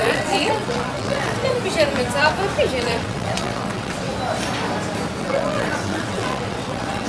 a walk on the street that is a filled with small shops, stands, cafes, restaurants, workshops. busy with tourists and locals.